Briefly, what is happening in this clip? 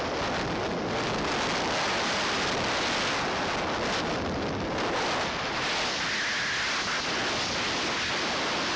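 Rigid-inflatable boat running fast at sea, its three Yamaha 350 hp outboards under a steady loud rush of wind on the microphone and water and spray along the hull.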